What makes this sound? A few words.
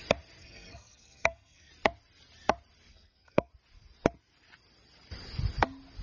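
bamboo stake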